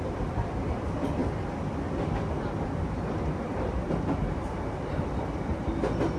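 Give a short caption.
Electric train running along the line, heard from inside the front cab: a steady rumble of wheels on the rails, with occasional short clicks over the rail joints.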